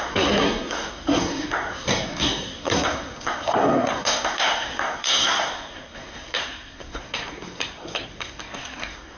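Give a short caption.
Table tennis rallies: the ball clicks sharply off the paddles and bounces on the table in quick strings of clicks, with short pauses between points.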